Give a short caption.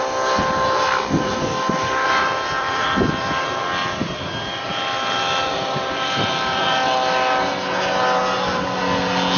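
Electric motor and propeller of a 59-inch model biplane whining in flight, the pitch shifting as the throttle changes through the manoeuvres.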